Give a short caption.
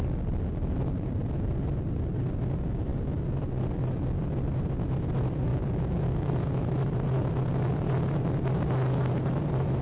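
Loud, steady low rumble with a constant deep hum underneath, unchanging throughout.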